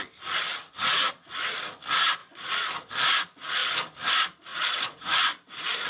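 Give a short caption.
Dull hand saw cutting across a wooden 2x4.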